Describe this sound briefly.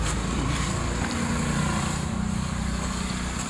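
Low, steady rumble of a motor vehicle's engine running nearby.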